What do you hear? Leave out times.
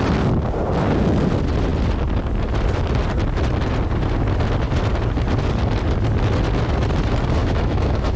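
Skydiving freefall: loud, steady wind noise buffeting the jumper's camera microphone.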